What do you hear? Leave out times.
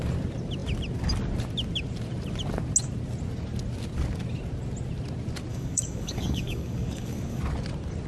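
Small songbirds chirping and twittering in short, high, falling calls, with a feeding flock of American goldfinches and a northern cardinal the likely callers.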